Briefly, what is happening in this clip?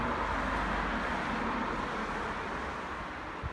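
A car passing on the road.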